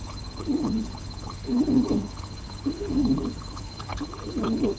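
An animal calling four times: low, wavering calls, each about half a second long, spaced roughly a second apart.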